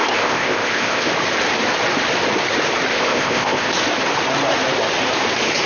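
Steady rushing of a nearby forest stream, with a few faint sharp clicks over it.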